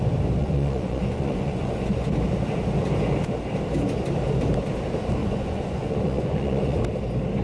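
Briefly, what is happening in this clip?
Steady low rumble and rush of a KTX high-speed train running at speed, heard from inside the passenger cabin.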